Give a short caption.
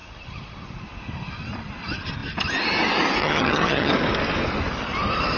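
Electric RC truck driving close by on dirt.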